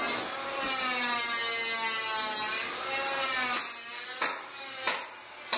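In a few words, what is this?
spray bottle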